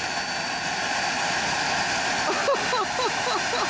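Mini jet turbine engine mounted on a Traxxas X-Maxx RC truck running steadily: a continuous rushing roar with a thin high whine that creeps slightly upward in pitch.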